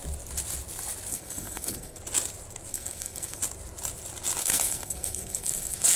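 Yellow packing tape peeled and ripped off a bubble-wrapped parcel, with soft crinkling of the plastic wrap and two short, sharp rips about four and a half and five and a half seconds in.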